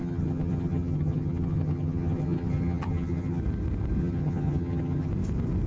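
Steady, loud low rumble of a jet airliner's cabin noise heard from a window seat: engine and airflow noise during the descent to land, with flaps extended.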